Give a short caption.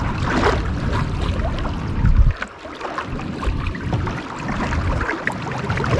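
Water splashing and rippling against a kayak's hull as it moves down a shallow creek.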